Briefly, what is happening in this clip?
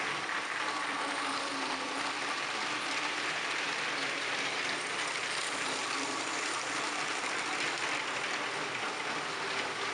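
Motorized Lego trains running on plastic Lego track, a steady rattle of wheels over the track.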